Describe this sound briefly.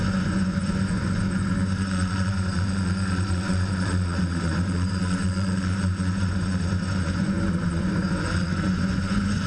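DJI F550 hexacopter's brushless motors and propellers droning steadily in flight, heard from the camera mounted on the airframe. The pitch of the hum wavers slightly as the motor speeds shift.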